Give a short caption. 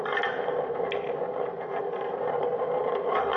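Several plastic marble-run balls rolling round and round inside a hand-held plastic funnel of a Kumon Kumi Kumi Slope, a steady rolling rattle.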